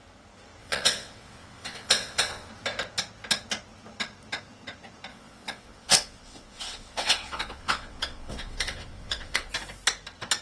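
Irregular metallic clicks and knocks of a hand tool working against the steel base frame of a front-load washing machine, loosening a damper fastening that is very tight. A low rumble joins in about seven and a half seconds in.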